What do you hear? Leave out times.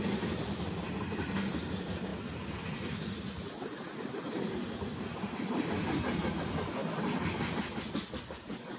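Freight train cars, covered hoppers and boxcars, rolling past close by: a steady rumble with the clatter of wheels over rail joints.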